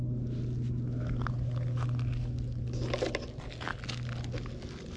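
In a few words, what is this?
cat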